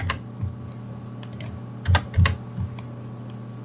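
Computer keyboard keys being typed, a handful of short sharp clicks in two brief clusters, as numbers are entered into fields.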